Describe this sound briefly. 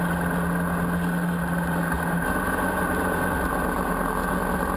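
Motorcycle engine running at a steady cruising speed with wind noise, heard from on the moving bike; the engine note jumps to a new steady pitch a few times.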